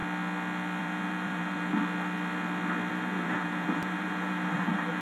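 Steady electrical mains hum made of several fixed tones, with a few faint soft knocks about one and a half, three and four and a half seconds in.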